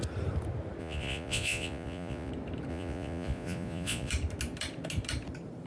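Harbor Breeze Grace Bay 52-inch ceiling fan running with a low steady rumble, under a series of sharp clicks: two about one and a half seconds in, then a quick run of about seven, some five a second, near the end.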